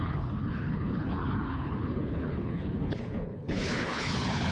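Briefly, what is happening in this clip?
Loud, continuous engine roar of something flying in the sky, with a slow sweeping, phasing quality.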